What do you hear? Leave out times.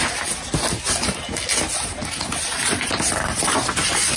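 Sheets of vintage newspaper paper rustling and crinkling as a stack is handled and leafed through, with many small flicks and taps of the paper scattered throughout.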